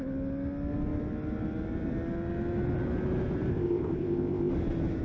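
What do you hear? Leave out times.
Honda CBR600RR inline-four engine running under way on the road.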